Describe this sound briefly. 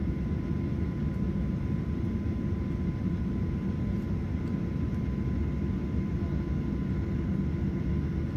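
Jet airliner cabin noise: a steady low rumble of the engines and airflow, with a thin steady whine over it, neither rising nor falling.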